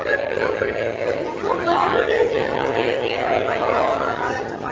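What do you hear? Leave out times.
Overlapping chatter of a congregation exchanging greetings, many voices talking at once in a large hall.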